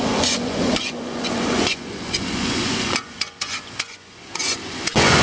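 A metal spoon scraping and stirring chopped ridge gourd in a kadai: faint, irregular scrapes and rubs. About five seconds in, a steady loud noise cuts in suddenly.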